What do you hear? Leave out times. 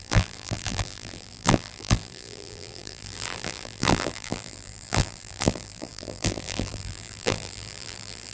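Irregular sharp chopping strikes of a blade, some loud and many faint, over a steady high buzz of insects.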